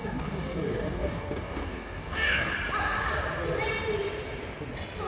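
Background voices of people talking.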